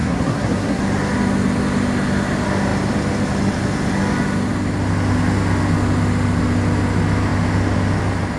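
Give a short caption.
Heavy equipment's engine running steadily, with a few sharp clicks and knocks, while a locomotive is let down a transporter's ramp on a cable.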